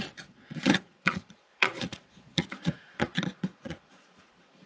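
A hand scraper chipping and scraping old, dried-up sealant off the white camper roof around a vent flange. About a dozen short, uneven scraping strokes, ending about four seconds in.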